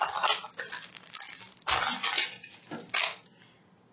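Packets of diamond-painting drills and kit packaging being handled and set aside: a few short clinks and rustles over the first three seconds.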